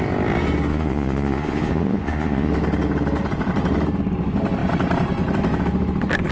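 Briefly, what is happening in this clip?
Kawasaki Ninja sport bike's engine running as it pulls away and rides slowly, the pitch rising and falling a few times with the throttle.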